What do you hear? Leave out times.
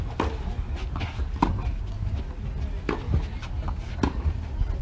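Tennis ball struck back and forth in a rally on a clay court.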